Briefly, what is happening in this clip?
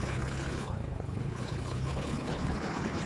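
Sand buggy engine running under way, heard from inside the open cab.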